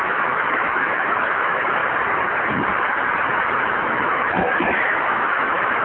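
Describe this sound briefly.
Steady hiss of a low-fidelity lecture recording in a pause between words.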